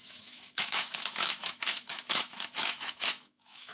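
Salt dispensed by hand over a food processor bowl: a quick run of about a dozen dry rasping strokes, roughly five a second, starting about a second in and stopping after about two and a half seconds.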